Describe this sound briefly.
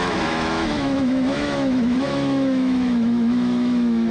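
Suzuki K6-generation 1000 cc inline-four motorcycle engine in a Fiat 500 slalom car, heard from inside the cockpit, revving high and dropping back over and over as the car is driven hard through the gates.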